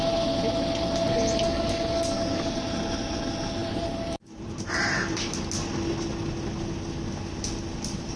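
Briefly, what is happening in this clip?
Corn cobs set into a clay pot, heard as a few faint light knocks over a steady hum and hiss.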